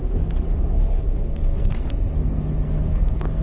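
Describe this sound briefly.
On-board sound of a moving road vehicle: a steady low rumble of engine and road noise.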